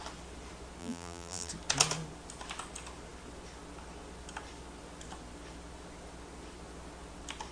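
Computer keyboard typing: irregular, separate keystrokes as code is entered, over a steady low hum.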